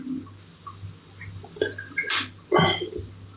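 Sparse, quiet clicks and taps of a 35 mm film cassette and its leader being fitted into a Nikon F5's film chamber, with one sharper click about two seconds in.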